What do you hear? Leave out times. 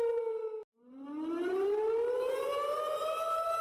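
Air-raid style siren in a custom hockey goal horn track.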